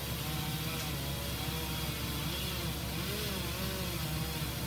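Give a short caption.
Chainsaw running and cutting into a tree trunk, its pitch wavering as it works, over the steady drone of a wood chipper's engine.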